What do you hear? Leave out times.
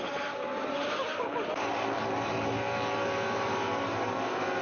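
Drag racing cars' engines revving hard, the pitch climbing and falling again and again, with tyres squealing through a burnout.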